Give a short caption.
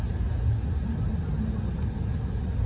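Steady, loud cabin noise of a jet airliner rolling along the runway after landing: the low rumble of its engines and wheels on the concrete, with a faint steady hum above it.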